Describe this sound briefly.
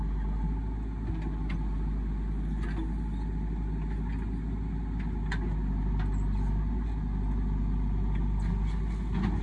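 JCB 3DX backhoe loader's diesel engine running steadily as the backhoe bucket digs into soil.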